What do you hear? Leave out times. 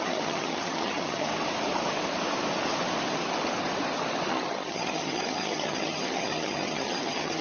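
Steady rushing of a small muddy stream flowing past the bank.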